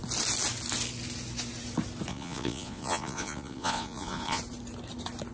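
A cardboard kit box and its wrapping being opened by hand: rustling, crinkling and tearing of packaging with scattered sharp clicks and taps, the loudest click about three-quarters of the way through. A faint steady low hum runs underneath.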